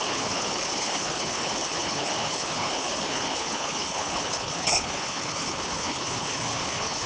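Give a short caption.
A steady hiss.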